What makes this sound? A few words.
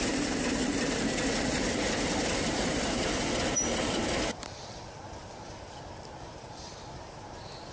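diesel locomotive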